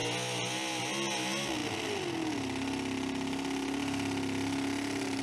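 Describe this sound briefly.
Pulling truck's engine at high revs dragging a weight sled down the track.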